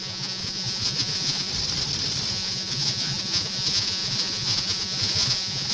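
Heavy rain hitting a moving car's roof and windshield, heard from inside the cabin as a steady hiss over a low rumble of the car's engine and tyres on the wet road.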